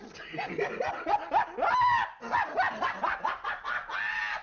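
A man laughing loudly in a run of short, high-pitched bursts, each rising and falling in pitch.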